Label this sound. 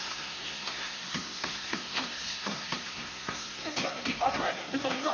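frying pan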